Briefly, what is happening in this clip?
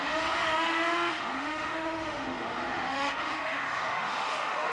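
A drift car's engine revving up and down in repeated waves while its tyres squeal in a slide.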